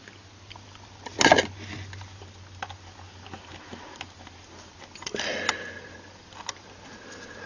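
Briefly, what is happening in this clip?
Small metal parts being handled at a distributor's terminal post, a washer and a ring-terminal lead being fitted by hand. A few scattered clicks and scrapes.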